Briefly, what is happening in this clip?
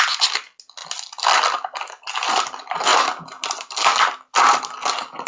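Foil wrapper of a Bowman Draft baseball card jumbo pack crinkling and tearing as it is pulled open by hand, in a string of short, irregular crackly bursts.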